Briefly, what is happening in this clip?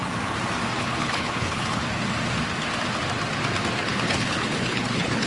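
Model train running along the track: a Rivarossi Hudson-based locomotive, rebuilt as a streamlined Mercury, pulling passenger cars. It makes a steady rolling rush of wheels on rail, with faint clicks through it.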